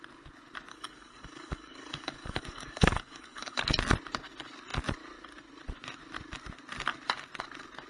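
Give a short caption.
Dirt bike engine running as the bike is ridden along a rough dirt trail, heard from a camera mounted on the bike, with frequent sharp knocks and rattles as it bounces over ruts and bumps.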